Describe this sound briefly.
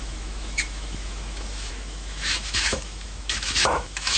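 Chef's knife slicing a raw onion into rings on a wooden cutting board.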